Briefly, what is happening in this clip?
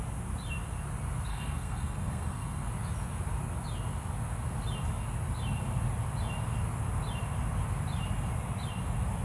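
Outdoor garden ambience.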